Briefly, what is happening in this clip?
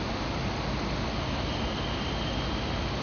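Steady train-station platform ambience with an electric express train standing idle at the platform, giving a continuous even hum with a few faint high tones.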